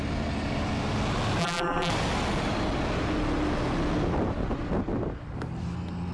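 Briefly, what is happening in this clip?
Heavy truck engines running loud, their pitch shifting up and down.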